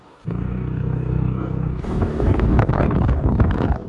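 Motor scooter engine starting about half a second in and running steadily, then the scooter pulls away about two seconds in, its engine under throttle mixed with wind buffeting the microphone.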